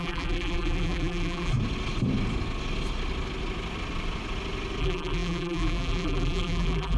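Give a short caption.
Scania hooklift truck's diesel engine idling steadily.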